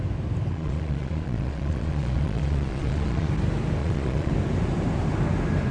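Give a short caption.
Steady low rumble and hiss of outdoor background noise, heaviest in the bass.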